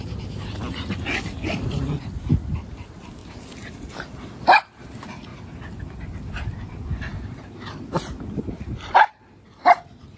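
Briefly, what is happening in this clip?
Dogs at rough-and-tumble play: a handful of short, sharp barks scattered through, with lower growling and panting between them.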